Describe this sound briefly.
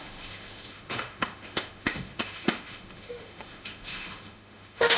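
Hands kneading and shaping a soft ball of pizza dough: scattered soft sticky squelches and light pats.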